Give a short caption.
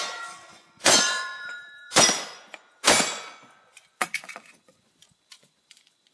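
Single-action revolver shots, ten in all.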